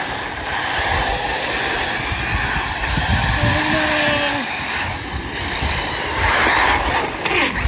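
Arrma Typhon 6S electric RC buggies racing on a dirt track: the brushless motors whining and the tyres working the dirt, the sound swelling as the cars pass and loudest near the end, with wind on the microphone.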